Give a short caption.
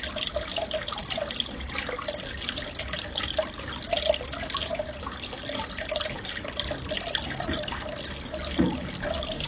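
Steady trickling and bubbling of aquarium water, with a fine crackle of small splashes and drips that holds constant.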